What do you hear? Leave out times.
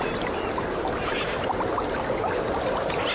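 Nature ambience.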